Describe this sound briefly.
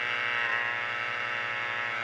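Twin McCulloch 5.3 ci two-stroke converted chainsaw engines of a vintage rear-engine racing kart, heard from the driver's seat under race conditions. The engines climb steadily in pitch under full throttle.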